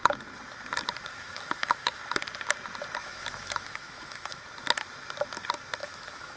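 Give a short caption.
Heavy rain: raindrops striking the camera close to the microphone in many irregular sharp taps, over a steady hiss of rain and a wet road.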